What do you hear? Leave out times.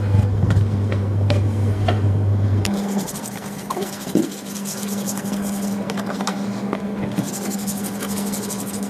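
Small stiff brush scrubbing a wheel rim coated in a baking soda and lemon juice paste: continuous scratchy rubbing of bristles on metal, with short breaks as the brush is re-dipped.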